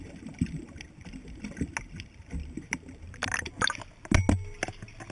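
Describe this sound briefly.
Muffled underwater noise around a submerged camera, with faint scattered clicks.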